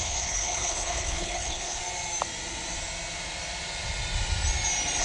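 Snaptain SP650 small quadcopter drone in flight, its motors and propellers giving a faint thin high whine that grows louder near the end.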